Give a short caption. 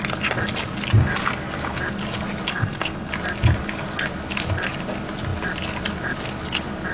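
A small dog chewing and crunching pieces of pepper: a run of irregular, crisp little crunches and mouth clicks.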